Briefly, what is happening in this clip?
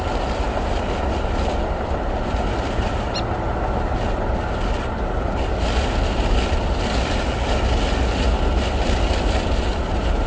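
Steady road and engine noise of a moving car, heard inside the cabin, with a deep low rumble underneath.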